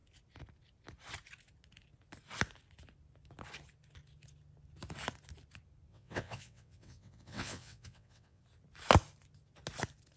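Topps WWE trading cards being flipped through by hand, each card slid off the stack with a short papery swish or snap, about one a second. One snap about two-thirds of the way through is sharper than the rest.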